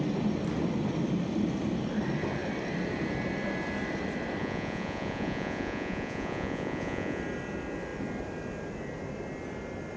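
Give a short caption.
Metre-gauge train running along the platform.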